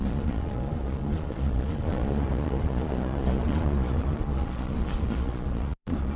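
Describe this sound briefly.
A steady, loud rumbling noise, heaviest in the bass.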